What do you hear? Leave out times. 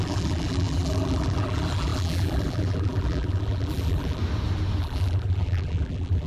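CSX freight train passing.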